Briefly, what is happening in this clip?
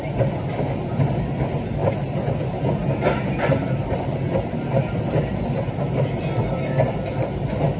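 Gym treadmill running under walking footsteps: a steady low hum from the motor and belt with a regular beat of footfalls.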